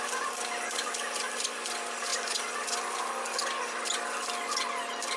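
Kitchen knife chopping green onions on a cutting board: a run of light, quick taps, a few a second.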